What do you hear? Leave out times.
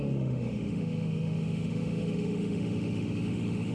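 Nissan RB20DET straight-six, heard at its dual-tip exhaust, just after a cold start.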